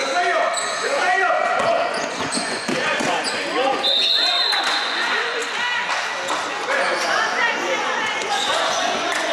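Basketball game sounds in a large echoing gym: sneakers squeaking on the court floor and a basketball bouncing, among players' voices. Near the middle a high steady whistle sounds for about a second and a half.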